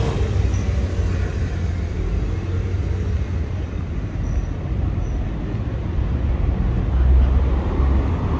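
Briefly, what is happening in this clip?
Road traffic going by: a steady low rumble of cars.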